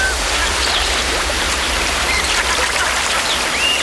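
Sea water washing and lapping over seaweed-covered shore rocks, with a few short high whistled calls over it; the clearest is an arching whistle a little after three and a half seconds.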